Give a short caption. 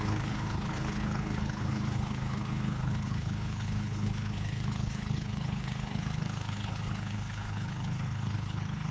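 Honda HRC216 commercial 21-inch walk-behind mower's single-cylinder four-stroke engine running steadily while cutting grass.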